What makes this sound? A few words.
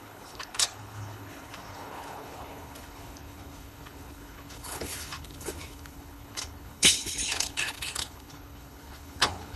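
impact wrench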